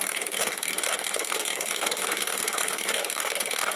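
Small engine idling steadily with a constant low hum, most likely the team's portable fire pump running at idle while the team holds at the start line.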